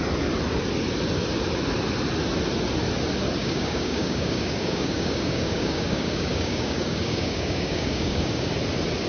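Steady rushing of water at a canal lock, an even noise without breaks or distinct knocks.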